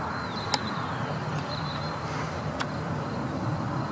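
Boeing 777 freighter's GE90 jet engines heard from afar as a low steady rumble. Faint high chirps sound over it, and there are two sharp clicks, about a half and two and a half seconds in.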